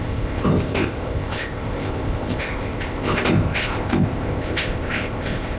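Steady low hum of factory machinery with a handful of short, sharp clicks and knocks scattered through it, the loudest about four seconds in.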